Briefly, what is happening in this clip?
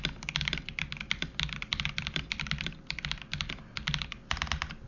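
Fast, continuous typing on a KBD67 Lite mechanical keyboard with KTT Chalk linear switches (polycarbonate top, nylon bottom housing), PBT keycaps, a polycarbonate plate, plate silicone and case foam.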